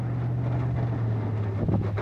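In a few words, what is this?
diesel truck engine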